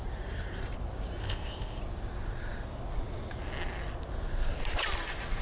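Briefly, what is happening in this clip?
Wind rumbling on the microphone, with fishing rod and reel handling noise.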